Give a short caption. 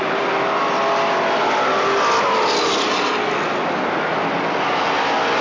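A field of stock cars racing: several engines at full throttle at once, their pitch sliding up and down as cars come toward and pass the stands, with no break.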